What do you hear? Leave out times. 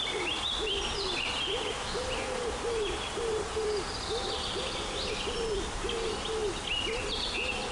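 Songbirds singing.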